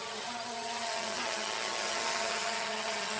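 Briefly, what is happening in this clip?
DJI Phantom 2 quadcopter's four electric motors and propellers whining steadily in flight.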